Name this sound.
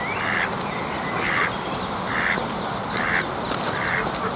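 duck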